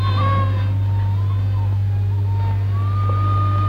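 A single thin, sustained high note from the film's background score. It wavers, sags lower about halfway through, then slides up to a higher pitch that it holds to the end. A steady low hum from the old soundtrack runs under it.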